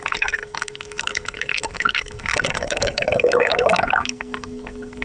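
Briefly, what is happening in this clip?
Lake water splashing and sloshing over a camera riding at the waterline of a kayak hull, in irregular gushes with sharp spattering clicks.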